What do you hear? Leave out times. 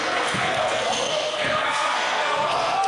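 Live basketball game in an echoing gym: a basketball bouncing on the hardwood court, sneakers squeaking, and players and coaches calling out indistinctly.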